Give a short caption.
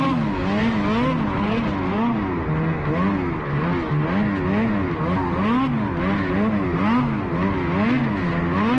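Ski-Doo snowmobile engine under constant throttle changes.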